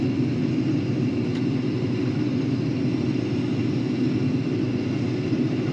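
Case IH 2366 combine harvesting soybeans, its engine and threshing machinery running as a steady, even drone heard from inside the cab.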